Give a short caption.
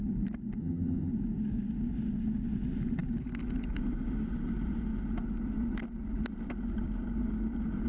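Steady wind and tyre-on-asphalt rumble picked up by a GoPro mounted on a time-trial bicycle riding at speed on a paved road.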